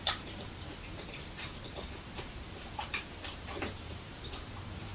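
A few faint, sharp clicks and taps from eating with a metal fork, the loudest under half a second in and another near the end, over near silence and a faint low hum.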